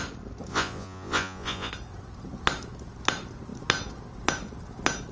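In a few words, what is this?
hammer on anvil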